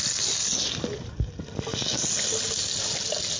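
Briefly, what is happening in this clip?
Rice being washed by hand in an aluminium pot of water.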